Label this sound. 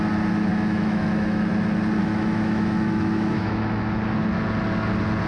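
paramotor engine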